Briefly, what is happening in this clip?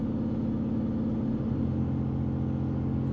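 Interior sound of a JR Hokkaido H100 'DECMO' diesel-electric railcar under way: the steady drone of its diesel engine-generator.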